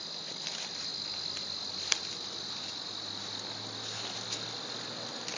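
Steady high-pitched chorus of insects in woodland, holding one pitch throughout, with a single sharp click about two seconds in.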